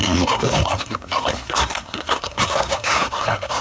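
A man eating face-first from a plate without his hands, as a pig impression: faint, irregular chewing and slurping noises.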